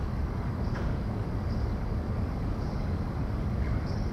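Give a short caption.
Outdoor ambience: a steady low rumble.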